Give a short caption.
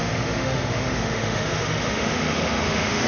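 Road vehicles driving past on a hairpin bend one after another: a pickup truck, a van.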